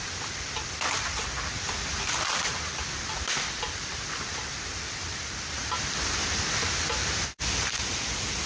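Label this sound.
waterfall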